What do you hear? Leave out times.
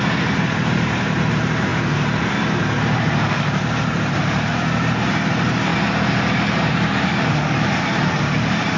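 Sonalika DI-50 RX tractor's diesel engine running steadily as the tractor drives through deep mud, heard from the driver's seat.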